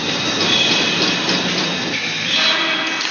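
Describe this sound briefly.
Ice hockey play in an arena: skates scraping the ice and sticks and puck knocking, with scattered sharp clacks and thuds.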